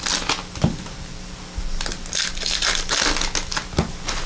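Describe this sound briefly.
Trading-card pack wrappers being torn open and crumpled by hand.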